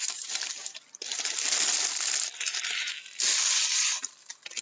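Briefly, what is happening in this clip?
Clear plastic shrink wrap being torn and crumpled off a sealed box of hockey cards.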